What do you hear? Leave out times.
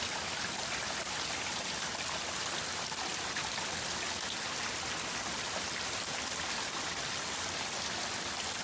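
Water trickling and dripping down a rock face: a steady splashing hiss flecked with small drips.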